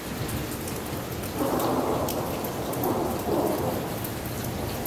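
Thunder rumbling for about two seconds, starting a little after one and a half seconds in, over steady rain.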